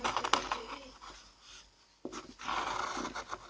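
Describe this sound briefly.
Pencil scratching on paper in runs of quick short strokes, with pauses between them.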